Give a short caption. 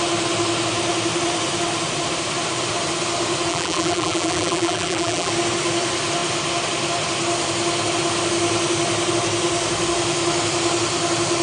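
Hybrid floor buffer with a PowerDrive ring head sanding a cupped hickory panel with 40-grit paper and no added weight, running with a steady hum.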